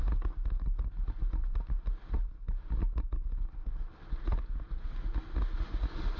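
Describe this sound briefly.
Wind buffeting the microphone of a helmet-mounted camera on a fast downhill mountain-bike descent, with tyres running over gravel and rocks and sharp knocks and rattles from the bike over the bumps.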